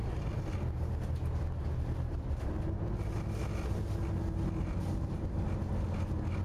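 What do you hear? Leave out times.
Scania OmniCity double-decker bus under way, heard from inside the saloon: the engine and drivetrain run with a loud, steady low drone.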